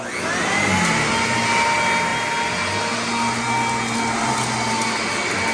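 Sanitaire commercial upright vacuum starting up on carpet: the motor whines up to speed within about a second, then runs steadily.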